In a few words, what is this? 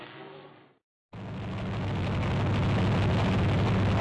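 race car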